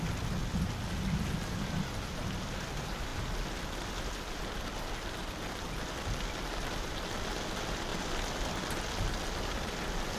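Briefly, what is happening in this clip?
Steady rain falling and splashing on hard surfaces.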